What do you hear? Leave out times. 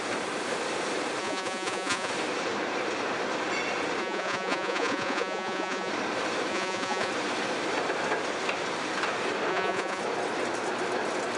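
Warner & Swasey 4A turret lathe running under power, a steady mechanical running noise with a faint steady whine. A few brief clicks and knocks come as the carriage levers are worked.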